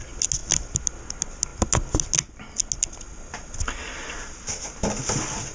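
Quick, irregular small clicks and scratches as a dial spring balance is handled and reset to zero, then a soft brushing rustle about four seconds in.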